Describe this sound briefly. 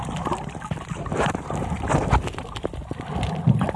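Muffled water sloshing and gurgling as heard by a camera held underwater while snorkelling over a reef, with irregular low swells and many scattered short clicks.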